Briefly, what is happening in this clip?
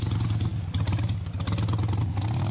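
Harley-Davidson Sportster's air-cooled V-twin running at low revs, ridden slowly over a steep trail.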